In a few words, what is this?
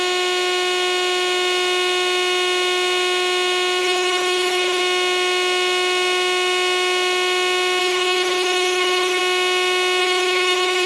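electric motor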